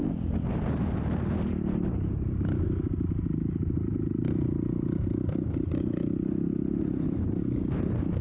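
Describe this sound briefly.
Honda dirt bike engine running and revving up and down as it rides over a rough, stony trail, with scattered knocks and rattles from the bike.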